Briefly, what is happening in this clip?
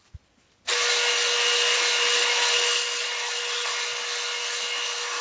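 A brief hiss of WD-40 sprayed on as cutting fluid.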